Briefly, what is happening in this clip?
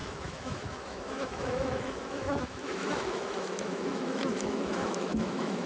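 Many honeybees buzzing in flight around the hive, a steady wavering hum, the colony upset. A few sharp knocks.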